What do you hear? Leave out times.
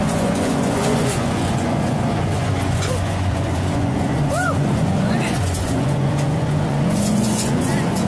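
VW Baja Bug's air-cooled flat-four engine running under load, heard from inside the cabin, its note rising and falling with the throttle. Short rattles and knocks come through as the car goes over the rough dirt trail.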